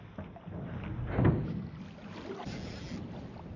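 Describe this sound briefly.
Wind buffeting the microphone on a small boat at sea, with choppy water splashing against the hull and a few heavier thumps.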